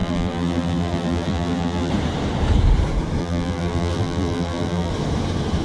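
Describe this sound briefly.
Small waterfall and stream of water rushing over rock ledges into a pool, a steady even rush.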